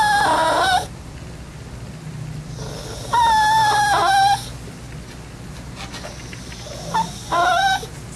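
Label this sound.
dog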